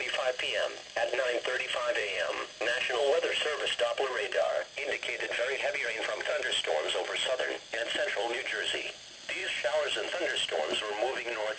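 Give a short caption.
A weather radio broadcast: a voice reading out a severe weather warning through a small radio speaker. It sounds thin, with almost no bass and a steady hiss behind it.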